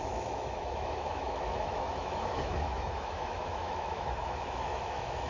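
Passenger train running: a steady low rumble.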